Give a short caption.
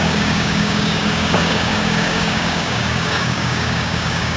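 A steady low engine hum over outdoor background noise, with a few faint ticks.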